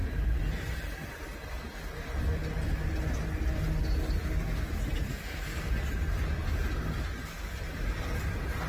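Freight train passing: a steady, heavy low rumble from its diesel locomotives and rolling cars.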